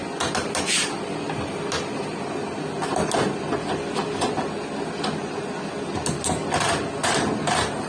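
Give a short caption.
Washing-machine control knobs clicking as they are turned through their detents.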